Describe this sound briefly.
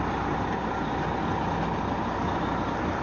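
Fire truck's diesel engine running as the truck moves off, heard loud and steady from inside the cab.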